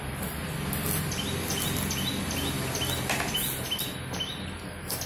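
Kitchen shears snipping a raw squid tube into rings: a few short, sharp cuts, the clearest about three seconds in. Underneath runs a steady low hum and a faint short chirp repeating about twice a second.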